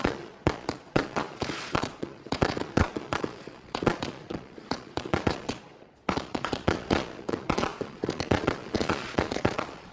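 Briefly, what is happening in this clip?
Fireworks and firecrackers going off: a dense, irregular run of sharp bangs and cracks, overlapping one another.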